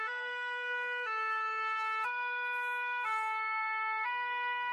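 French fire engine two-tone siren (deux-tons), alternating steadily between a lower and a higher note about once a second.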